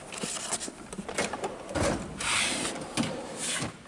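Steel tool chest drawers being shut and pulled open on their slides: scattered clicks and rattles of tools, a knock about two seconds in, then about a second of sliding rush.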